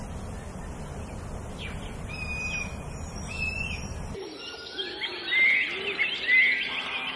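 Birds chirping and whistling over a low background rumble: a few clear whistled notes at first, then about two-thirds of the way through the rumble stops abruptly and a busier chorus of chirps takes over, loudest in two bursts near the end.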